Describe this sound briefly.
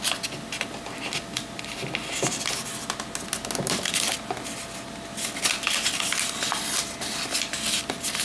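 A sheet of paper being folded and creased by hand: irregular crinkling and rustling, with sharp crackles as the folds are pressed flat.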